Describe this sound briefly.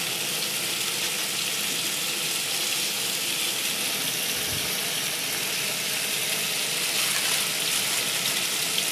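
Steady hiss of pots cooking on a gas stove, mainly a large aluminium pot of water with rice just added to it, at the boil.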